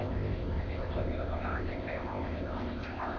Qingdao E. Rd., Taipei City - Packed with people on the roads
Packed with people on the roads to protest government, Walking through the site in protest, People cheering, Public participation in protests will all nearby streets are packed with people, The number of people participating in protests over fifty
Binaural recordings, Sony PCM D100 + Soundman OKM II